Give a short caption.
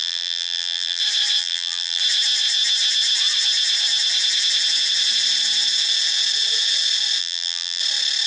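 Cicada singing: a loud, steady, high-pitched buzz with a fast, fine pulsing, holding without a break. A few faint, short, lower sounds come through beneath it now and then.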